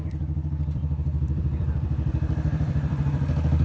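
An engine running steadily nearby: a low, rapid throb that grows louder toward the end.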